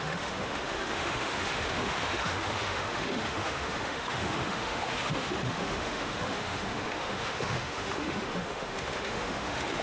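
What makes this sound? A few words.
water waves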